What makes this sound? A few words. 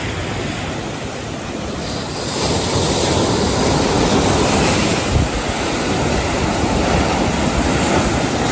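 ocean waves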